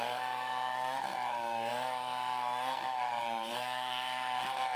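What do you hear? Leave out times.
Large two-stroke chainsaw (a 070) running at full throttle while cutting lengthwise along a big log.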